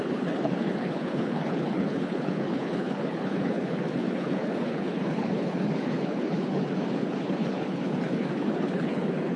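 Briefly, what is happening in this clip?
Steady rushing of river rapids, water running fast over rocks.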